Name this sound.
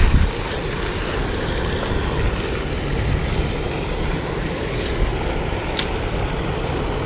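wind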